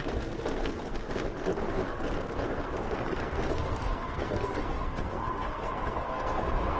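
Electric bicycle rattling and jolting rapidly over a bumpy, rough road surface, a dense clatter of small knocks. A faint steady whine comes in about halfway through.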